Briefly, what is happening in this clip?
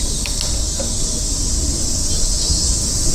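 Chorus of summer cicadas buzzing steadily and high.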